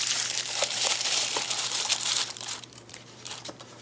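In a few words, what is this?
plastic bag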